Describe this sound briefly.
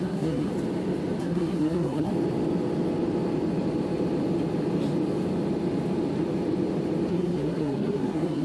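Steady cabin noise of an airliner in flight, heard from a window seat: the jet engines and airflow make a constant low rush.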